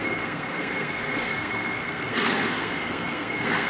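Ice skate blades scraping the ice in backward C-cut pushes, with two swells of hiss about two and a half seconds in and near the end, over a steady rink hum with a thin high whine.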